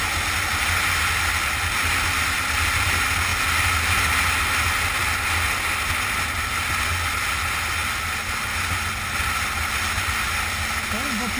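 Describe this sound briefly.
Steady wind rush over the microphone of a camera riding on a moving motorcycle, with a motorcycle engine running at a steady pitch underneath.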